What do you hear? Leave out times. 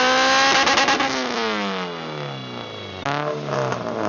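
Eighth-generation Honda Civic sedan's four-cylinder engine running on a chassis dyno. It holds steady.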